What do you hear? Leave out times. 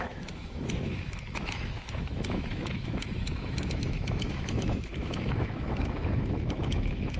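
Mountain bike riding fast downhill on a dirt trail: wind buffeting the bike-mounted microphone, tyres rolling over the ground, and the bike rattling with frequent clicks and knocks over bumps.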